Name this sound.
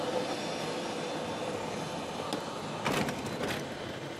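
aircraft engine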